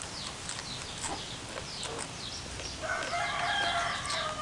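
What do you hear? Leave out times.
Chickens clucking.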